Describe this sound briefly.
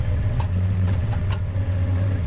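Compact loader's engine running steadily while its stake-puller attachment pulls tent stakes.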